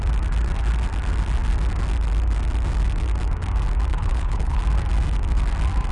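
Steady, unbroken low rumbling drone with a hiss over it, from a noise-based sound artwork; a faint thin tone rises out of it in the second half.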